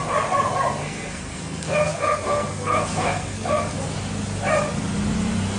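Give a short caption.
A small dog yapping in short runs of barks.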